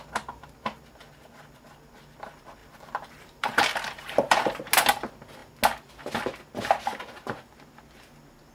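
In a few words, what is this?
fan parts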